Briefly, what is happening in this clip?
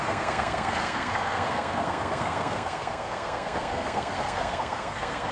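Boeing 777 freighter's GE90 jet engines running at takeoff thrust on the takeoff roll, heard from afar as a steady rushing roar mixed with wind on the microphone.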